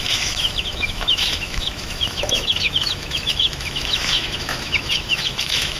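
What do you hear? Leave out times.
Two-week-old chicks peeping continuously, many short high cheeps overlapping, with a few scattered taps among them.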